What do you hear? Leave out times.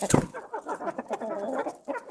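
Aseel chickens clucking in repeated short calls, with a few sharp clicks now and then.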